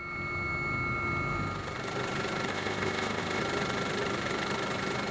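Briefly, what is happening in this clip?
Police helicopter's turbine engine and rotors running, heard from inside the cabin with the side door open: a steady rush with a constant high whine on top.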